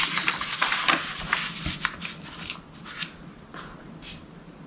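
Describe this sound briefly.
A page of an old paper booklet being turned by hand.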